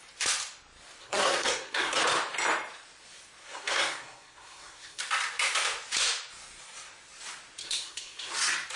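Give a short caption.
Guns being handled and worked at close range.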